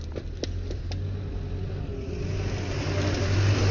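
UAZ-452 van's engine running as the van drives toward the microphone, a low steady drone that grows louder through the second half. A few sharp clicks in the first second.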